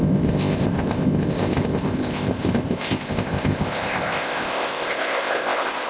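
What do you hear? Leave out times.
Wind buffeting the camera microphone while skiing downhill, mixed with the hiss and scrape of skis sliding on packed snow.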